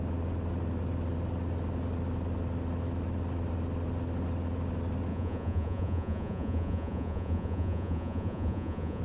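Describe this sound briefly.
Taylorcraft BC12D-85's four-cylinder Continental C-85 engine and propeller running steadily at cruise power, heard from inside the cabin, with a low drone that does not change.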